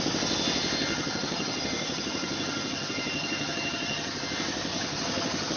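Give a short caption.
Band sawmill running steadily as its blade rips mahogany boards: a constant machine drone with a high hiss of cutting.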